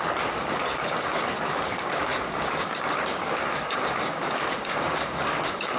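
Rapid, rhythmic stamping of many dancers' heels and shoes on a stage floor: zapateado footwork by a Mexican folk dance troupe.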